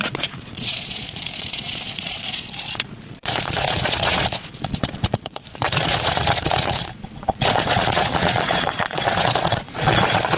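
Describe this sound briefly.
Black peppercorns being crushed and ground with a pestle in a mortar.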